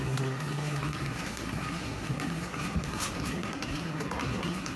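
Small metal spatula stirring thick tinted decorative paint in a plastic tub, with irregular clicks and scrapes as it knocks and drags against the tub, mixing pigment into the silk paint.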